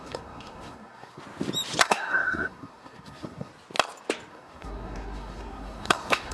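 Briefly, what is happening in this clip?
Cricket bat striking balls in a batting net.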